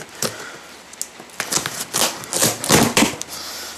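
Cardboard shipping box being handled and pried open: irregular scrapes and crackles of cardboard and packing tape, with a cluster of louder sharp cracks about two to three seconds in.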